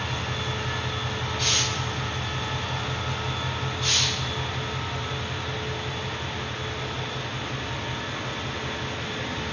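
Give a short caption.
Diesel locomotive of an express passenger train running at the station, a steady low engine rumble with a fast throb.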